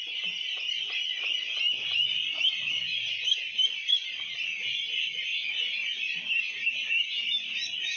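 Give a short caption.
A flock of ducklings peeping continuously, many high-pitched calls overlapping into one unbroken chorus.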